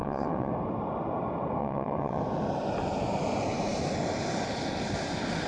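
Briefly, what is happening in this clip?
Canister-top backpacking gas stove burning under an aluminium kettle.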